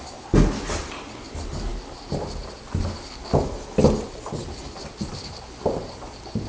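Footsteps on hard floors, wood parquet then stone tile: short, irregular thuds about two a second over a faint hiss.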